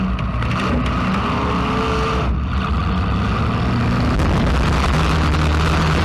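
Demolition derby car's engine running loud and revving as the car drives, heard close up from the car with its hood removed.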